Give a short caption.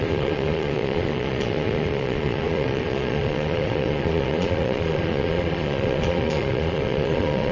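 Dockside cargo crane machinery running with a steady mechanical drone and a hum.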